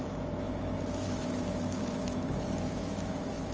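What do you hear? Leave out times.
Hands pressing down and pulling up soft, risen yeast dough in a glass bowl: a sticky, crackling squish as the dough is deflated.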